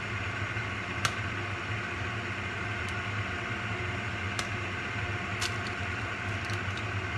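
A fan running steadily with a low hum, and a few sharp light clicks as an egg is cracked over the pan.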